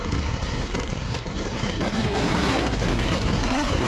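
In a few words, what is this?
wind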